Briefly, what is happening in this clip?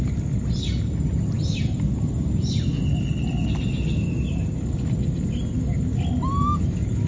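Steady low rumbling outdoor noise throughout.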